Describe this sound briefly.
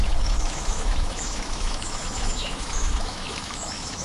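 Backyard water fountain trickling steadily, with faint high bird chirps now and then.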